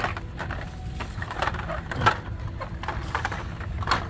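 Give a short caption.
Hot Wheels blister-card packages being flipped through and knocked on metal peg hooks: irregular crinkling plastic and cardboard clicks.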